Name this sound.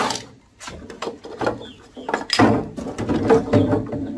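cordless driver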